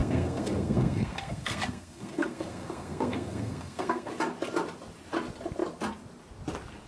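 Long metal barbecue fork prodding and shifting burning charcoal briquettes in a stainless steel barbecue: irregular clinks, scrapes and knocks of metal against coal and the steel bowl.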